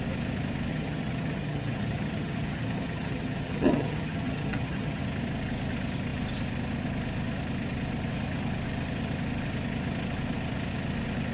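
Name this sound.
tractor engine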